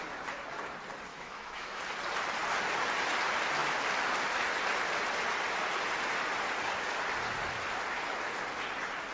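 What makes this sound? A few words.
audience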